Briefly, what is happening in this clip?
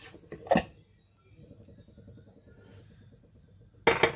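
Glass baking bowl knocking and clinking against the rice cooker's pot and a ceramic saucer as it is lifted out and set down.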